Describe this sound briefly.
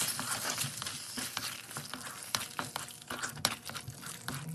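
A spatula stirring and scraping chili paste frying in a nonstick pan, with a steady sizzle and many small clicks and scrapes against the pan.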